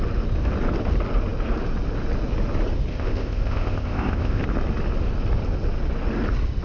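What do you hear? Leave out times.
Mountain bike riding down a dirt trail: wind rushing over the helmet or bike camera microphone and tyres rolling on dirt, with a few knocks from the bike over bumps.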